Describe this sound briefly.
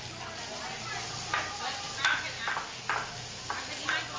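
Chicken sizzling on a teppanyaki griddle, with sharp metal clinks and taps at irregular intervals as a metal seasoning shaker and utensils knock on the steel cooking surface.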